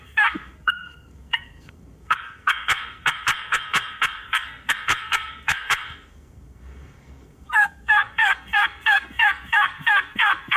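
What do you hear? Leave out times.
Hen turkey yelping imitated on a mouth (diaphragm) turkey call.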